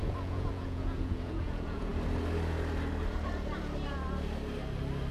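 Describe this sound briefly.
Small motorcycle engine running steadily while being ridden along a road.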